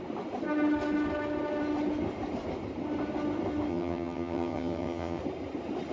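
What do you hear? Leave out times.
Passenger train hauled by a CC 201 diesel locomotive passing close by.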